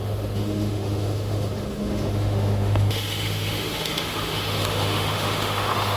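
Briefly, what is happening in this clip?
G-scale model train running on outdoor garden track: a steady low hum from the locomotive that swells and fades, with the rattling rumble of the wheels on the rails.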